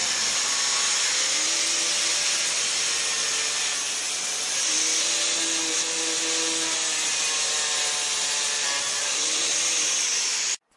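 Angle grinder with an abrasive cutting disc cutting into a DC motor's metal housing, running steadily, its pitch dipping and recovering as the disc bites. It stops abruptly about ten and a half seconds in, followed near the end by a few faint sharp taps.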